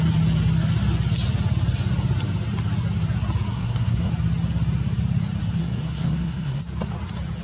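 A low, steady engine-like rumble, as of a motor vehicle running, with a thin high steady whine above it. A few brief high chirps come about one and one and a half seconds in, and a sharper one about six and a half seconds in.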